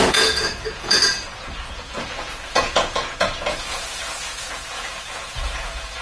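Two sharp metallic clinks about a second apart near the start, then a few lighter clicks and rattles as metal tongs and the fryer basket are handled at a countertop electric deep fryer, with the hot oil sizzling softly under the frying chicken katsu cutlet.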